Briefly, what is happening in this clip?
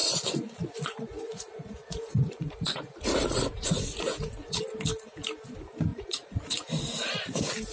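Fingers mixing cooked rice and dal on a steel plate: wet squishing with many small sharp clicks and smacks, and a few longer soft squelchy rushes.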